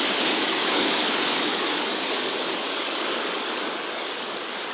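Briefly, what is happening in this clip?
Steady outdoor rushing noise, like wind or distant surf, slowly swelling and easing, with no distinct events.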